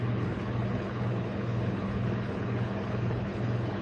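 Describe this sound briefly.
Steady low hum of a rolled-ice-cream cold-plate machine's refrigeration unit.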